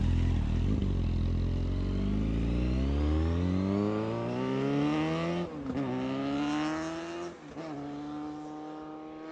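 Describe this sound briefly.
Yamaha FZ6 Fazer's 600 cc inline-four engine.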